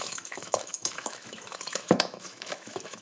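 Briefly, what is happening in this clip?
A steady sizzling hiss with a faint low hum over air-fried chicken wings in the basket. After a short lull, a silicone spatula tosses the wings in BBQ sauce in a stainless steel bowl: irregular wet slaps, scrapes and clicks against the metal, louder than the hiss.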